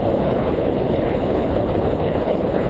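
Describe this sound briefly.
Steady wind rush on the microphone of a camera carried by a tandem paraglider climbing in flight, a dull buffeting roar with no engine tone in it.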